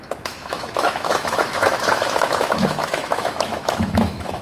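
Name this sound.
applause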